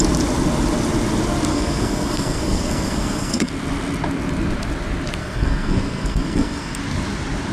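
Steady rushing noise of a bicycle ride picked up by a handlebar-mounted action camera: wind over the microphone and tyres rolling on pavement, with small scattered clicks and one sharp click about three and a half seconds in.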